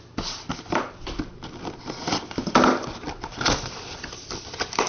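A 2012 Panini Playbook Football trading card box being torn and pried open by hand: irregular crinkling, tearing and scraping of cardboard and packaging, with scattered clicks and one sharper snap a little under three seconds in.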